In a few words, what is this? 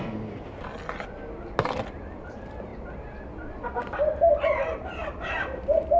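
bird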